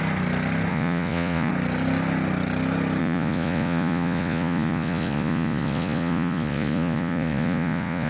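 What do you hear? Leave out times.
Small petrol engine of a walk-behind rotary tiller running steadily under load as its tines churn garden soil.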